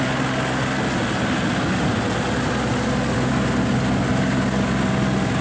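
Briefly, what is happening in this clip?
Small Kubota compact tractor's diesel engine running steadily as it works through paddy mud.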